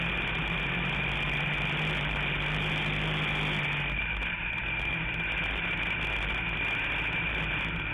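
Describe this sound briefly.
Dirt-track sportsman race car's engine running hard, heard from inside the car.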